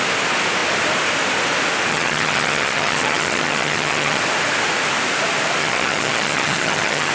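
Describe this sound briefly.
Torrential rain pouring down in a windy storm, a dense steady hiss.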